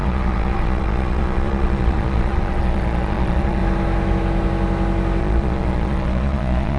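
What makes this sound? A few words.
skid steer engine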